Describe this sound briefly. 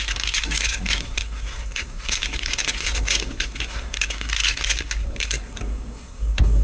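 3x3 speed cube being turned fast, plastic layers clacking in quick bursts of moves separated by short pauses, as in blindfolded execution.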